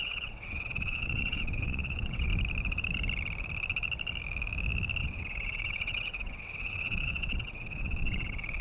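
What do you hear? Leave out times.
Boreal chorus frogs calling.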